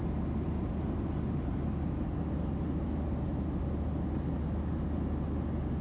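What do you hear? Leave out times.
Steady, loud cabin drone of a Boeing 737-800 airliner in flight: engine and airflow rumble from its CFM56-7B turbofans, heavy in the low end.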